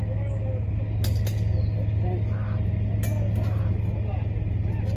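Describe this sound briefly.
An engine idling steadily with a low, even hum.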